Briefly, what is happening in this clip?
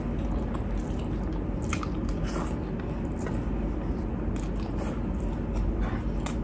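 Close-miked eating: a person chewing and biting shrimp.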